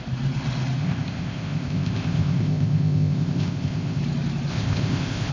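Nissan Titan pickup's V8 engine running steadily at low revs as the truck crawls through shallow river water, growing louder as it comes closer, with the wash of water around the tyres.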